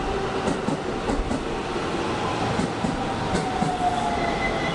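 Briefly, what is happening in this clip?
A JR West commuter electric train pulling in alongside the platform, its wheels clacking over the rail joints.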